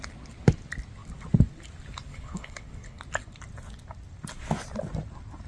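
Shih Tzu gnawing on a bully stick: irregular sharp clicks and crunches of teeth working the chew.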